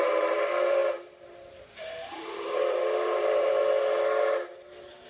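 Steam whistle of the C11 207 steam locomotive: a blast that ends about a second in, then after a short gap a longer blast of about two and a half seconds that slides up in pitch as it opens.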